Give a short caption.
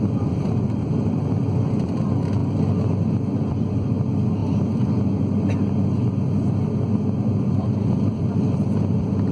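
Steady cabin noise of a turboprop airliner climbing after takeoff: an even, low engine and airflow sound that does not change.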